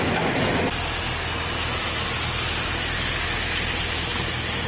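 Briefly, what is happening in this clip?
Rain and traffic on wet streets: a steady hiss of rain and tyres spraying through water as vehicles, a tanker truck among them, drive past.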